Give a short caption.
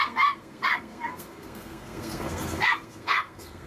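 Puppy barking.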